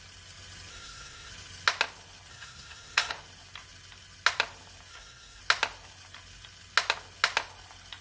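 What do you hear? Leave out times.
Lego Great Ball Contraption pump module running: the small electric motor and gear train whirr steadily while balls are pushed up the column one at a time.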